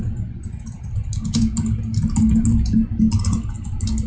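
Typing on a computer keyboard: rapid runs of key clicks, with a short lull in the first second and then a steady patter of keystrokes.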